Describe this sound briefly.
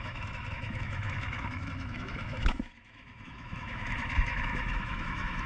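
Boat engine heard underwater as a steady muffled drone.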